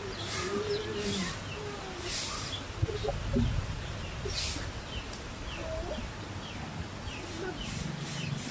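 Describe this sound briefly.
Chickens clucking and small birds chirping repeatedly, with intermittent short scratchy noises.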